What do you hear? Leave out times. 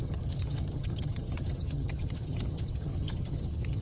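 Nature ambience.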